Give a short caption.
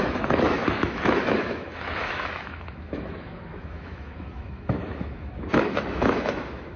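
Fireworks going off in bursts of sharp cracks and bangs.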